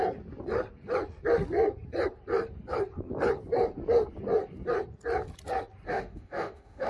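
A dog barking fast and steadily, about three barks a second.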